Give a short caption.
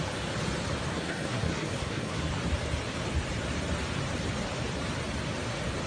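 Muddy floodwater rushing in a fast torrent: a steady, unbroken rush of water with a deep rumble underneath.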